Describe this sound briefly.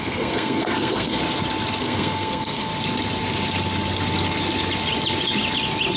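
Swimming-pool water trickling and lapping, with a thin steady tone underneath.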